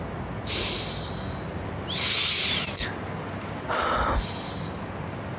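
A man's soft breaths and sighs close to the microphone, four in all, with a couple of faint clicks about three seconds in.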